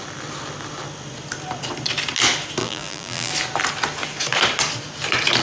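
Sheets of printed paper rustling and crackling as they are lifted and shifted, with a sharp crackle about two seconds in and several smaller ones after it.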